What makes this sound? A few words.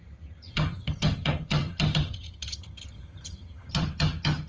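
angle grinder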